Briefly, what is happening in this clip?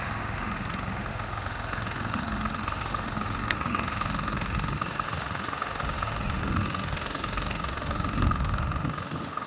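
Massey Ferguson 135 tractor engine running steadily under load, driving a rotary hay tedder.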